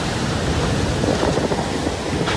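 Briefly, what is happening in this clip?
Cyclone wind and heavy rain, with the wind buffeting the phone's microphone.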